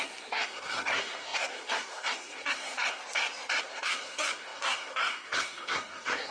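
An American bully dog panting hard and fast, about three breaths a second, winded and hot after running fetch.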